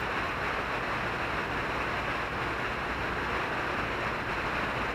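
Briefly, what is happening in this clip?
River water rushing steadily over and between rocks, a continuous even hiss.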